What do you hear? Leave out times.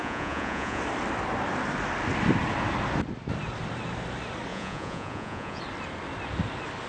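Diesel train passing close by.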